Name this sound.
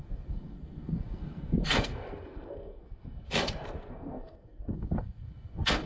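shotgun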